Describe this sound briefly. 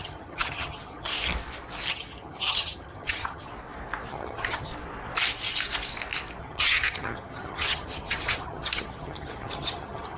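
Marker pen squeaking and scratching on a whiteboard in quick, irregular strokes as a line of text is written.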